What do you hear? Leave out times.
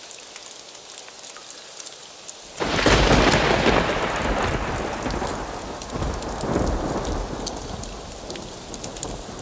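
Steady rain falling.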